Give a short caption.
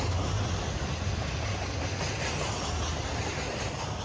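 A passing train.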